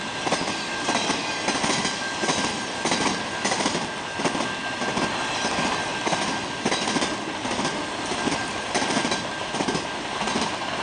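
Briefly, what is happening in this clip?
Intermodal freight train's cars rolling past: a steady rumble and rattle of wheels on rail, beating regularly as the trucks cross rail joints, with a thin steady high tone over it.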